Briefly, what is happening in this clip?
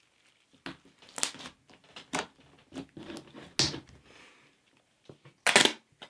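Clear PVA glue and borax slime being kneaded and squeezed by hand: irregular sticky clicks and crackles.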